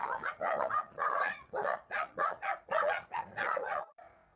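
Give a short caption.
A dog vocalising: a drawn-out growling call.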